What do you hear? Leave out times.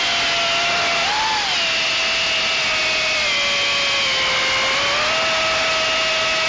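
Small FPV quadcopter's brushless motors and propellers whining, heard from the drone's own onboard camera.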